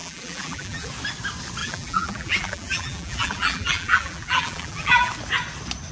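A litter of American bully puppies yipping, a quick string of short high cries from about two and a half seconds in to about five and a half seconds in.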